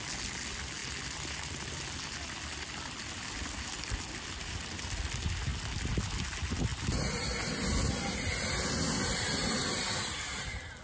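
Aerosol spray-paint can hissing steadily as paint is sprayed onto a wooden pole. The hiss gets brighter about six and a half seconds in and stops shortly before the end.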